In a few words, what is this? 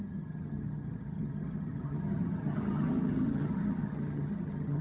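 vehicle engine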